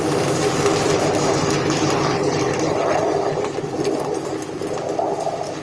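Stick-welding arc of an Eagle 606 hardfacing electrode burning: a steady crackling sizzle with a faint hum underneath, easing a little over the last couple of seconds.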